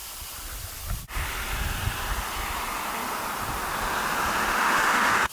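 Wind buffeting the microphone outdoors, with a low rumble and a rushing noise that swells over several seconds and then cuts off suddenly near the end.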